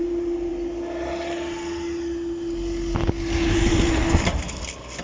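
Level crossing road barrier rising: its drive unit gives a steady hum that holds level and stops about four seconds in, as the arm comes upright. Near the end there is a couple of sharp knocks in a louder, noisier stretch.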